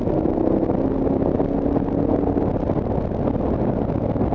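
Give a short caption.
Motorcycle engine under way, its revs climbing and easing off in two waves, over a steady rush of wind.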